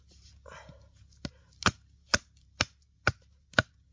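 Sharp wooden knocks, about two a second, seven in all starting about one and a half seconds in, as the JXE JXO Cavalry knife is batoned through a knotty stick of frozen hardwood.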